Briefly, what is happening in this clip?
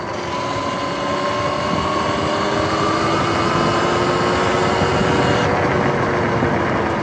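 Sur-Ron X electric dirt bike being ridden.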